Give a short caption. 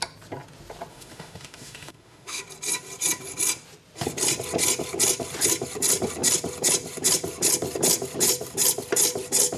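Coping saw cutting through walrus ivory.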